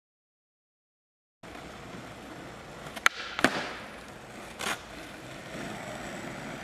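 Silence for nearly two seconds, then skateboard wheels rolling on asphalt. A kickflip: a sharp pop of the tail and the board's clack on landing less than half a second later, then another clack about a second after that.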